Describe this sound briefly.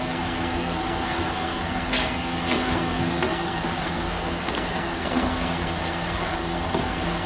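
A steady mechanical hum from a kitchen appliance or fan, with a few faint clicks and knocks of a wooden spatula against the frying pan as the meat is stirred.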